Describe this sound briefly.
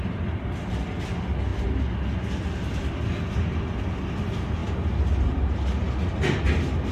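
Senboku Rapid Railway 7020 series electric train pulling out of the station and running along the line, heard from the front cab: a steady rumble of motors and wheels on the rails.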